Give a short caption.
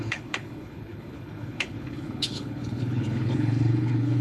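Sharp metal taps and clicks from hand tools working a car radiator's steel mounting bracket, over a low rumble.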